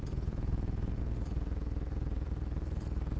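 Steady low hum of background noise, with no other distinct sound.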